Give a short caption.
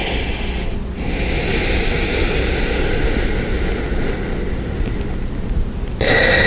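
A man breathing slowly and audibly during a held yoga pose.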